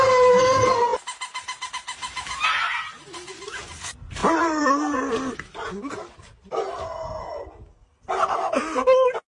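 A dog howling and whining in a series of wavering, pitched cries with short gaps between them, one held cry near the start followed by a fast pulsing stretch.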